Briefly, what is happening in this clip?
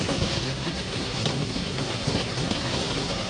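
Maltese ground fireworks (nar tal-art): rows of spinning firework wheels spraying sparks, making a loud, steady rushing hiss.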